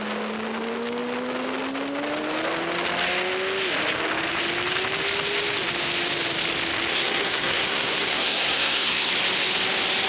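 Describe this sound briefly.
Sport motorcycle engine heard on board at speed under heavy wind rush on the microphone.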